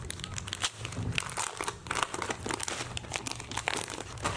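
Clear plastic wrapping crinkling as a packaged sticker book is handled and turned over, a dense run of quick, irregular crackles.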